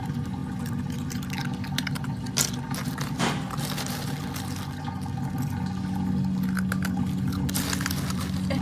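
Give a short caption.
Crushed ice clinking and crunching as an otter pup moves and paws on it, with scattered small clicks over a steady low hum.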